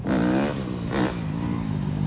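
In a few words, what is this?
dirt bike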